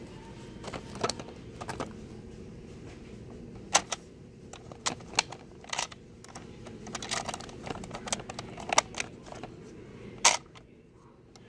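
Irregular sharp plastic clicks and taps, about a dozen over the stretch, from fingers working a boxed toy police cruiser through its packaging, over a low steady hum.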